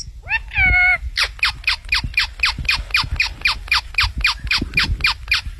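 A rose-ringed parakeet (Indian ringneck) calling: one drawn-out call, then a fast run of short, falling squawks, about five a second, lasting about four seconds.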